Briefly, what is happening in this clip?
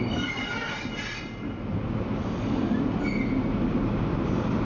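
HST passenger train running along the rails.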